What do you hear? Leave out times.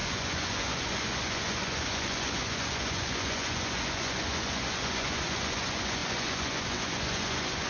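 Khlong Lan Waterfall's water crashing down onto the rock below: a loud, steady rush of falling water.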